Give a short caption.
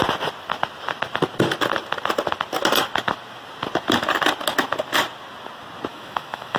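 Handling noise.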